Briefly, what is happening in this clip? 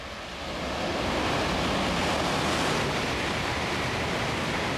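Shinkansen bullet trains passing through a station at speed on wet track.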